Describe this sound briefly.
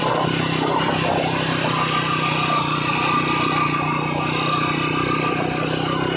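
Motorcycle engine running steadily while riding over a loose gravel road, with the tyres crunching over stones.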